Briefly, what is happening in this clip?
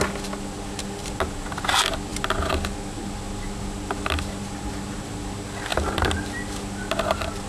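Lineolated parakeets making scattered short, sharp chirps and clicks.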